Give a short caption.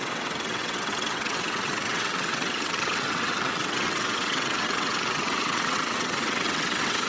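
Steady noise of breaking surf and wind mixed with the running engines of outrigger fishing boats pushing through the waves.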